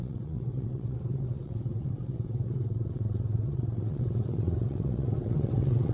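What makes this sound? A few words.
vehicle engine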